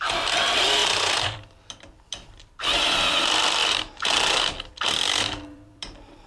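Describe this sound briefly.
Cordless impact driver running in bursts, driving and snugging bolts into a kerosene forced-air heater's metal housing.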